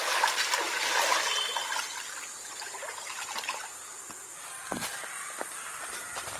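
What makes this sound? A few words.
water splashing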